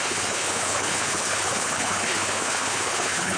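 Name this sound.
river water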